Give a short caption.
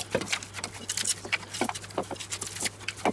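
Irregular small clicks and crackles of food prep: dry onion skin being peeled off with a knife over a wooden chopping board, alongside gloved hands kneading minced meat in a steel bowl.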